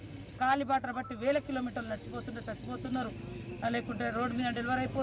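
A woman speaking Telugu without pause, over a steady low hum in the background.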